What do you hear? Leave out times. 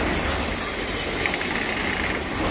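A long freight train of covered hopper wagons rolling past at speed, with a steady rumble and wheels clattering over the rail joints.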